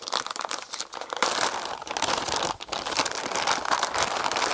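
Plastic packaging bag crinkling and rustling as it is handled and opened, a steady crackle that gets louder about one and a half seconds in.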